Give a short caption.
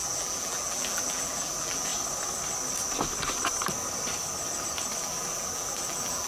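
Steady chorus of rainforest insects.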